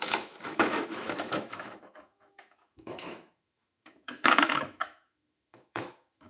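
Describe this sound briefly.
Clear plastic clamshell packaging crackling and popping as it is pulled apart and handled.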